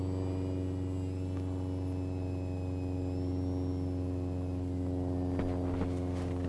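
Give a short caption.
A steady low hum at an unchanging pitch with evenly spaced overtones.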